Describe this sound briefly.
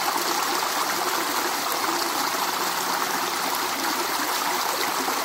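Shallow rocky creek running steadily, a continuous trickle of water over rocks.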